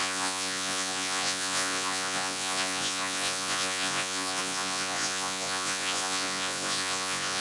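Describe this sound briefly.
Steady trickling, running water, an even rush with no breaks, with a faint steady hum underneath.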